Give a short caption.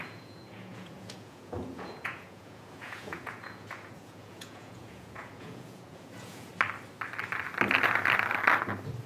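Billiard balls clicking against each other now and then as the referee gathers and racks them in the triangle for the next frame.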